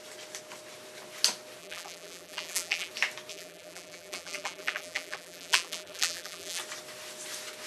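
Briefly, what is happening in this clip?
Folded trekking poles and elastic cords being handled against a running vest.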